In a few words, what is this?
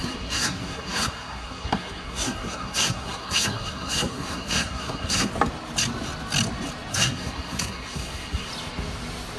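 hand plane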